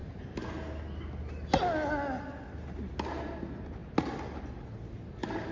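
Tennis ball struck back and forth by racket in a rally on a grass court: five sharp hits, each one to one and a half seconds after the last. Some hits come with a short grunt from a player.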